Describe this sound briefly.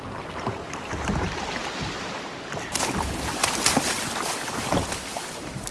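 Sea and wind ambience under knocks, scrapes and rattles of clay pots and ship's gear being rummaged through by hand.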